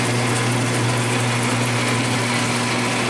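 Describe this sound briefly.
Steele Hercules automatic thermographer running: a steady machine hum with a rush of air from its blower as the conveyor carries sheets through.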